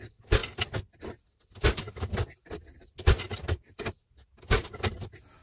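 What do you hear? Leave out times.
Handweaving on an 8-shaft loom: wooden clacks and knocks of the boat shuttle passing through the shed and the beater packing the weft.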